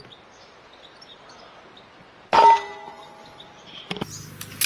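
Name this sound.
air rifle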